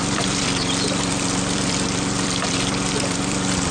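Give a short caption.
Miniature toy water pump switched on.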